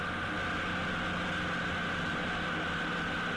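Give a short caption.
Honda GL1800 Gold Wing's flat-six engine running at road speed under a steady, loud rush of wind and road noise.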